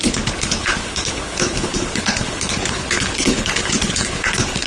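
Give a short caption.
Fast typing on a computer keyboard.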